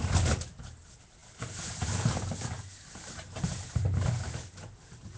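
Rummaging through things while searching for a Nerf ammo pack: short bursts of rustling and knocking, about three of them, roughly two seconds apart.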